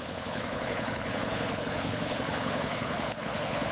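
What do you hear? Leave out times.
Heavy trucks with trailers driving past at road speed: a steady diesel engine drone and tyre and road noise.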